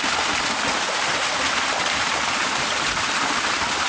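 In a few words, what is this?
waterfall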